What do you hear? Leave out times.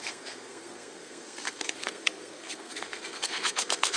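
Paper pages of a paperback sketchbook being turned and flipped by hand.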